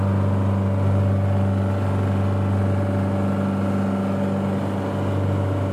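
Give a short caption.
Reciprocating compressor of a chiller running steadily: a loud, even machine hum with no change in pace.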